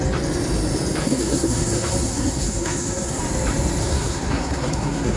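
Electric motors and gearing of a remote-control toy excavator whirring as its arm lifts a bucket of sand, over a steady low rumble. A high whine runs from about half a second in to near the end.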